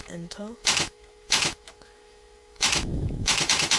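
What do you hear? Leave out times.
Computer keyboard being typed on: irregular clusters of quick key clicks with short pauses between words.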